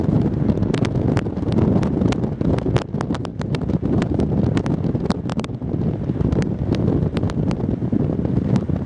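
Wind buffeting the microphone from a moving vehicle: a steady low rumble with many short crackles, over road and traffic noise.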